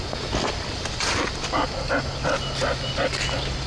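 A quick series of about seven short animal calls, faint, coming a few tenths of a second apart before stopping a little past three seconds in, over a faint steady hum.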